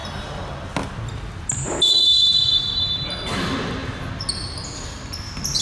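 A referee's whistle blows one long, shrill blast starting a little over one and a half seconds in, the loudest sound here. Shorter high squeaks and a low hubbub of voices fill the hall around it.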